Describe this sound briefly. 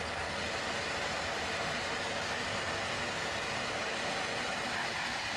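A lampworking bench torch burning with a steady hiss as glass is heated in the flame.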